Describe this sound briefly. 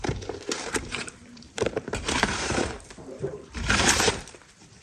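A shovel scooping and scraping soil off sheet-metal covers over an underground tandoor pit.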